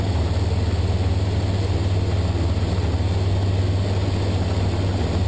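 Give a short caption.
TL-2000 Sting light aircraft's propeller engine running steadily in cruise flight, a loud, even drone heard from inside the cockpit.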